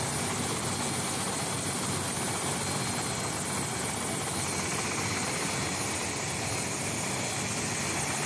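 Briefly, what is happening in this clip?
Light helicopter running on the ground with its rotors turning: a steady, loud rotor and turbine noise with a thin high whine, unchanging throughout.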